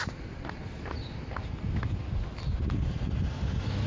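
Footsteps on a street crossing, about two a second, over a low rumble of city traffic.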